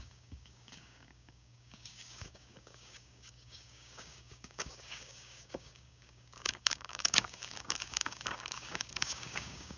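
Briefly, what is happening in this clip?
Paper pages of a handwritten journal being flipped and rustled by hand.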